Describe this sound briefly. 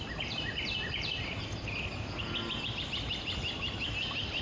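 American bullfrog calling.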